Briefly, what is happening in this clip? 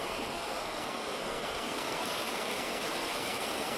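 Baltic Sea surf.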